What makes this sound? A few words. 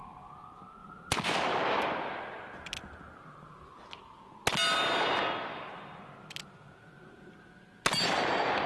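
revolver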